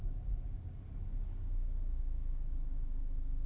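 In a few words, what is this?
car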